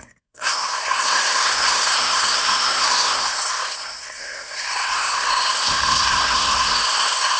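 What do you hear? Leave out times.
Electric drill with a larger bit drilling out the heads of stripped screws on a small aluminium carburetor, the bit spinning on the screw head with a high whine.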